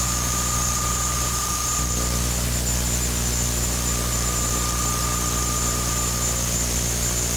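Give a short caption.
Steady electrical hum and hiss of an old camcorder videotape recording.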